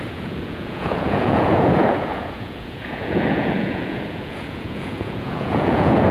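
Sea waves washing up a sandy beach, with wind on the microphone; the noise swells and fades three times.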